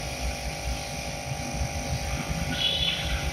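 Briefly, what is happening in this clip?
A steady low mechanical drone and hum with a hiss over it.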